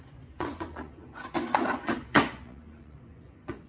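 Hard plastic knocking and clattering as the grey paper-tray cover of an HP Neverstop Laser 1000w printer is handled and fitted over the input tray: a run of sharp knocks from about half a second to two and a half seconds in, then one more click near the end.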